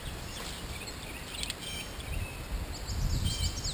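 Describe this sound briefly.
Several songbirds chirping and trilling in short phrases, over a faint low rumble.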